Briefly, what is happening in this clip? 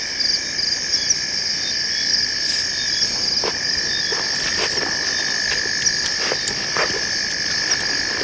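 Night chorus of insects and frogs.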